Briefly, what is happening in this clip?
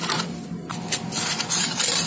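Hands working 5 mm XPS foam board.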